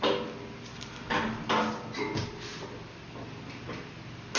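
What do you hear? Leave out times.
Irregular sharp clunks and knocks from the metal pellet smoker being handled while its caster wheels are checked for locking, about seven in all, some with a short metallic ring.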